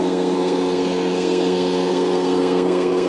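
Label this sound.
RC truck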